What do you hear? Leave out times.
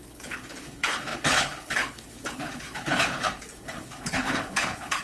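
A fork scraping and clicking against a nonstick frying pan as scrambled eggs are stirred and broken up, in bursts of quick strokes.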